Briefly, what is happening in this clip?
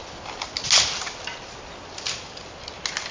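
A series of loud, sharp cracks at uneven intervals: eight strong ones with fainter snaps between.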